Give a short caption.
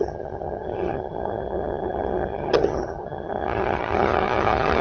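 RC rock crawler (HG-P411, Land Rover Defender body) crawling over a loose dirt slope: its 540 brushed electric motor and geared drivetrain whine steadily, with loose gravel crunching under the tyres and a few sharp clicks.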